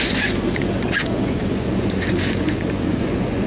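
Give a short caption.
Baitcasting fishing reel being cranked in short bursts as a lure is retrieved, a scratchy whirring that comes and goes several times over steady low outdoor background noise.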